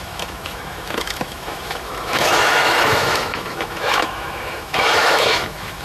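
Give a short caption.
Latex gloves being pulled on and worked over the hands.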